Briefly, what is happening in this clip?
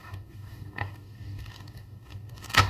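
Paper pages of a notebook being turned and handled, soft rustles and light clicks over a steady low hum.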